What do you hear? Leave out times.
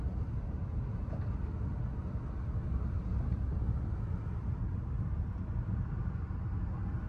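Steady low rumble of a car in motion: road and engine noise.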